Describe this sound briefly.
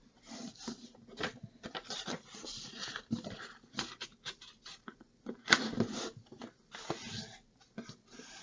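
A sheet of paper being folded and creased by hand on a countertop: irregular rustling and crinkling as fingers press and run along the folds, with a few sharper crackles.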